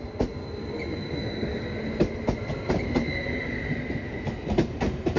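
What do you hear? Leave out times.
MÁV class 815 Stadler KISS double-deck electric multiple unit passing close by. Its wheels click over the rail joints under a rumble and a high whine.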